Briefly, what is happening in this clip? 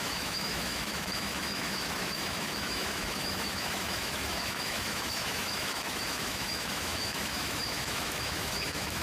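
Steady rain falling on rainforest foliage.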